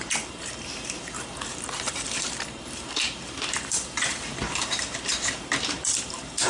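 Fried chicken drumsticks being bitten and chewed: scattered sharp crunches of the crispy coating over soft chewing.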